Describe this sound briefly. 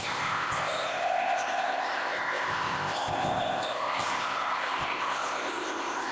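Volleyball rally in a sports hall: the ball is struck a few times by the players, with dull thuds and players' calls echoing in the large room.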